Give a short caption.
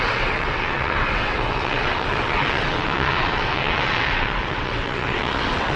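Jet engines of a Boeing 737 airliner running at taxi power as it rolls past close by: a steady roar and whine.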